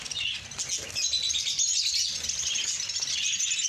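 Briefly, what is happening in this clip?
A flock of budgerigars chattering, a continuous dense high twittering, with scattered knocks and rustles.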